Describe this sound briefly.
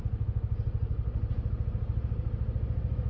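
Yamaha NMAX scooter's single-cylinder engine idling steadily.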